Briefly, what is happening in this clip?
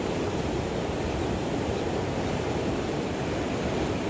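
Steady rush of surf washing over a shallow, rocky shore, mixed with wind on the microphone.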